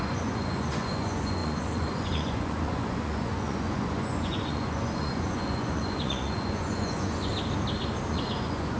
Contención Island Day 49 inner northeast - Walking to the sounds of Contención Island Day 49 Monday February 22nd
The Poplars Roseworth Avenue The Grove Roseworth Crescent Roseworth Close
An unlikely haven
from the sounds of traffic
An ivy-grown wall
two pruned birch trees beyond
Birds flick through the shrubbery
The delivery man places the parcel
rings the bell
and leaves